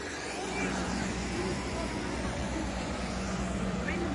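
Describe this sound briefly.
Busy city street.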